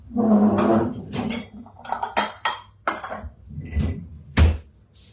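Kitchenware being handled: a ceramic bowl and utensils clattering, a longer rattle about half a second in, then a string of sharp clinks and knocks as the bowl is set down on a wooden cutting board.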